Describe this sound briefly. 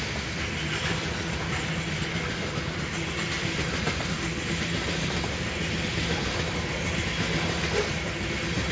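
Covered hopper cars of a freight grain train rolling steadily past: a continuous rumble of steel wheels running on the rails.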